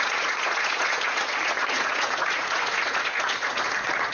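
Audience applauding: a dense spell of clapping from a small roomful of people that dies away near the end.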